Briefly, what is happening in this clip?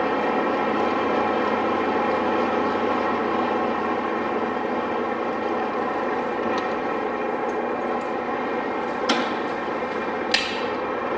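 Radial arm drill running steadily, its spindle and gearing giving a dense multi-toned machine drone.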